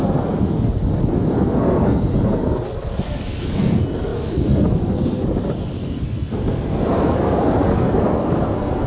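Airflow buffeting the microphone of a camera held out from a paraglider in flight: a steady, gusting rush of wind noise that eases briefly about three seconds in.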